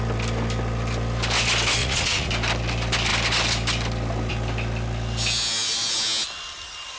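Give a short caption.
Vermeer S800TX mini skid steer's engine running steadily, with knocks and clanks of steel angle bars shifting against its forks.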